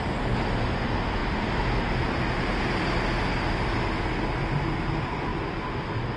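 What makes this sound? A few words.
bus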